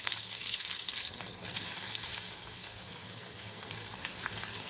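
Hot oil sizzling in a small steel pot with mustard seeds crackling. About two seconds in, the sizzle grows louder and brighter as shredded potato goes into the oil, then settles into a steady frying hiss.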